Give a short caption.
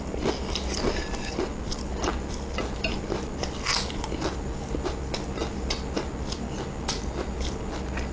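Close-up crunching and chewing of papad, the thin crisp fried wafer, with scattered crackling bites and a few sharper cracks.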